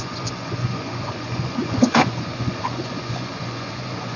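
Scanner lid of an Epson XP-series all-in-one printer shutting with one sharp plastic clack about two seconds in, after a few faint ticks of a sheet being laid on the glass. A low steady hum runs underneath.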